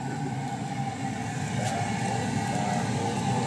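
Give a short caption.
A vehicle engine idling with a steady, even low hum.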